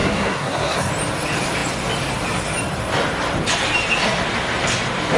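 Automatic sack palletizing machine running: a steady mechanical din from its conveyor and gripper, with a few short knocks from about the middle on.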